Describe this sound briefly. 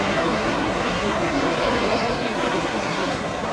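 Boeing 737-800 airliner's twin turbofan engines at takeoff thrust: a loud, steady roar as the plane lifts off the runway.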